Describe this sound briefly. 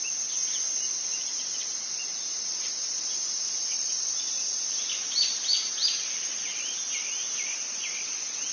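A steady high-pitched insect chorus.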